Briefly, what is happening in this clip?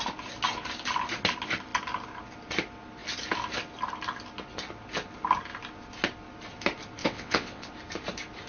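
Portable hand-pump espresso maker being pumped, its piston giving faint, irregular clicks while espresso drips into a titanium cup, some drops ringing briefly.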